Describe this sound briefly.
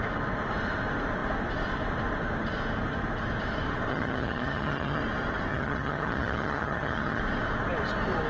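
Steady road and engine noise inside a car cruising at highway speed.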